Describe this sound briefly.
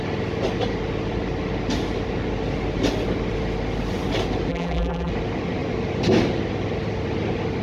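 Heavy truck engine running steadily, with scattered sharp knocks from the container and platform handling.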